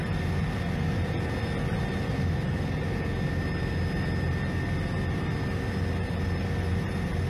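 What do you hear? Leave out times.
Helicopter cabin noise in flight: a steady, loud low drone from the rotor and turbine engine, with a few faint steady whining tones above it.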